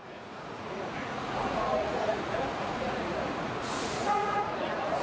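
Busy public-space ambience fading in: people's voices talking over a steady background of traffic-like noise, with a short hiss about three and a half seconds in.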